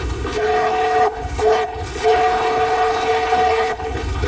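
Steam whistle on an antique steam fire pumper's boiler blowing: two short blasts and then one long blast, each sounding two notes at once.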